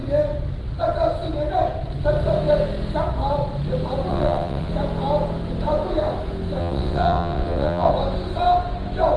台東火車站, Taiwan - In the station
In the station
Taitung County, Taiwan